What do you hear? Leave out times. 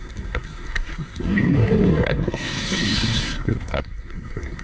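A scuba diver breathing through a regulator underwater: a hiss on each inhale.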